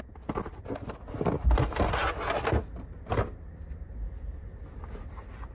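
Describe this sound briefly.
Handling noise from unpacking a boxed neckband speaker: scattered clicks and knocks of the cardboard presentation box and its insert tray.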